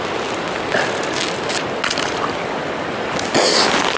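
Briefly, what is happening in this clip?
Steady wind hiss.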